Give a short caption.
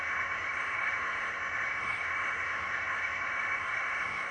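Steady hiss like radio or broadcast static, with no change or break, narrowed to a band of middle pitches with a faint low hum beneath it.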